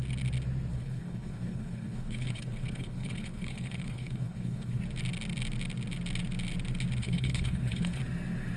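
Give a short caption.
Road and engine noise heard from inside a moving car, a steady low hum, with short, irregular bursts of higher-pitched noise on top.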